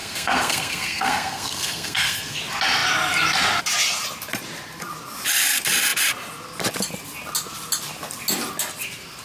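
Knife scraping the skin off a potato in short strokes, a little under one a second. About five and a half seconds in comes a louder rough rubbing lasting nearly a second, then a scatter of small clicks.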